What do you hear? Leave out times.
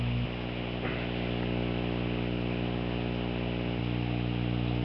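A steady electrical hum made of several low tones, whose balance shifts a few times.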